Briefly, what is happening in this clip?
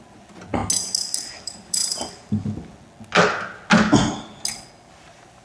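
Handling noise of an acoustic guitar being taken off and set down.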